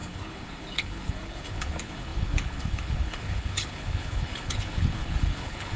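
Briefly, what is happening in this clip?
Metal spoons clicking against plates as two people eat, over a steady low wind rumble on the microphone.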